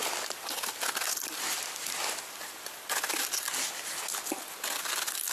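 A small knife scraping and paring the base of a freshly picked porcini (cep) stem, in faint, irregular scrapes and crisp clicks.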